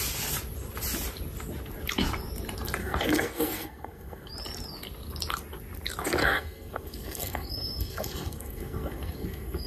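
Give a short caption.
Close-miked eating: wet chewing and mouth sounds on curry-soaked rice and chicken skin, with several louder smacks and bites. Squelches of fingers kneading the oily curry and rice come in between.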